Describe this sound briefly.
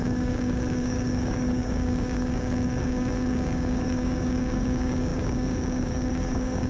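Sonicmodell Binary's twin 2212 brushless motors spinning APC 8x6 propellers, droning at one steady pitch in level cruise, with a faint high motor whine above it and airflow rushing past the airframe.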